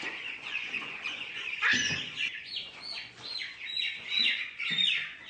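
A group of young Cornish cross meat chicks peeping, many short high calls that slide down in pitch, repeating over one another without a break. One louder knock about one and a half seconds in.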